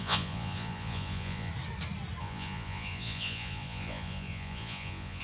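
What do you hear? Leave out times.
Outdoor ambience: a steady low hum under faint, high chirping calls, with a few sharp clicks.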